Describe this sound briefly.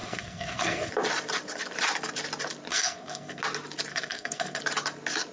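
Chocolate cake batter being beaten by hand in a bowl, the utensil clicking rapidly against the bowl.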